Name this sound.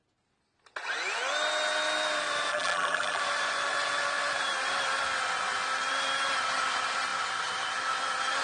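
chainsaw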